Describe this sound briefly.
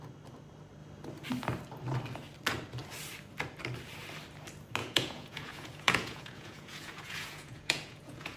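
Sheets of printed paper being handled: irregular rustling and sharp crackles as a cut-out piece is pulled free from the sheet and the layered prints are shifted and flipped.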